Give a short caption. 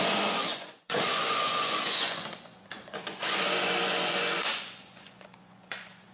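Cordless drill with a 7/16-inch socket running bolts into a wooden crate panel.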